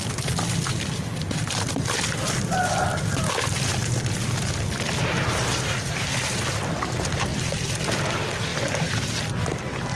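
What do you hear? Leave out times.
Hands sloshing and squeezing wet clay in a tub of water, the lumps crumbling and dissolving with a steady gritty wash.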